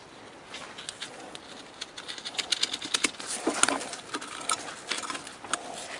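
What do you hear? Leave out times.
Small metallic clicks, taps and scrapes of hand tools working on the rusty metal housing of an old electric motor: terminal nuts being loosened.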